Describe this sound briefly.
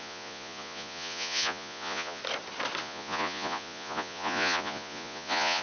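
An unsharpened knife being pushed through a sheet of printer paper, the paper scraping, tearing and crinkling in short irregular bursts with sharp crackles.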